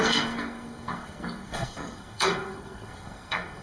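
Light handling clicks and knocks as a metal square is set against the plates of a fabricated door hinge. The sharpest click comes about two and a half seconds in, with a softer one near the end.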